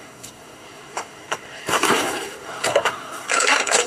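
Cardboard being handled and torn at its edges by hand: scattered small clicks and two short rasping spells, about two seconds in and again near the end.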